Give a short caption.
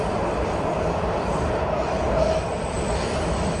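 WMATA Metrorail Breda 3000-series railcar running along the track, heard from on board: a steady rumble and rush with a sustained whine.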